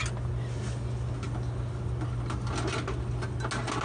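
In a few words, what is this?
computer parts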